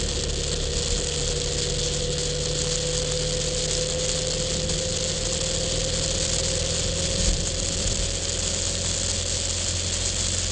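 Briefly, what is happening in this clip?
Motorcycle engine running at road speed, picked up by a bike-mounted camera along with wind hiss.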